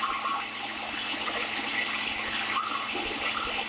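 Single-serve blender running on its ultra-blend setting, motor humming steadily as it churns a milk, banana and ice cream smoothie.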